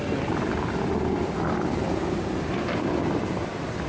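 Steady rushing noise of the Bellagio fountain's water jets spraying and falling back, mixed with wind buffeting the microphone, with a louder surge near the end.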